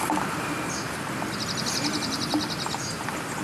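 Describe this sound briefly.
Light plastic clicks and taps from hands fitting a Homelite string trimmer's fuel tank onto its engine housing.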